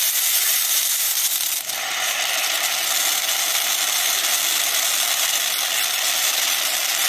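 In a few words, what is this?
firework fountain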